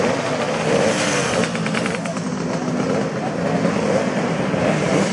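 Racing motorcycle engine idling, its revs wavering up and down, cutting off suddenly near the end.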